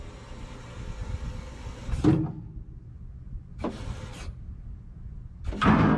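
Hydraulic scissor lift table lowering, a steady rush with a low rumble that cuts off with a clunk about two seconds in as the table reaches the bottom. A brief burst of noise follows, then a louder sudden sound near the end that leaves steady tones ringing on.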